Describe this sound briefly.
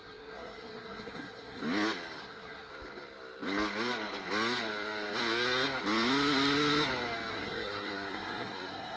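Yamaha dirt bike engine being ridden hard, revving up and down in repeated bursts of throttle, its pitch rising and falling.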